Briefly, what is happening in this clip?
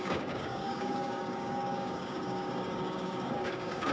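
A Schwing S36X truck-mounted concrete boom pump running steadily, the engine's hum carrying a steady whine.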